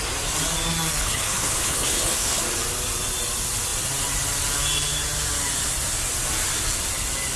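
Quadcopter drone's brushless motors and propellers (T-Motor Anti-Gravity 4006) in flight: a steady buzzing hum whose pitch drifts up and down as the motors change speed to hold altitude.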